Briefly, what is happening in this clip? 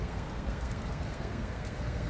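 Street ambience at a city intersection: a steady low rumble of road traffic, with a few faint light ticks.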